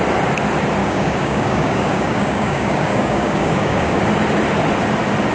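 Robotic TIG welding arc burning steadily: an even hiss with a low hum underneath.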